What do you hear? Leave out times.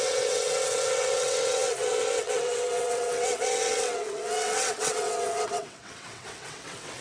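Diesel locomotive running close by.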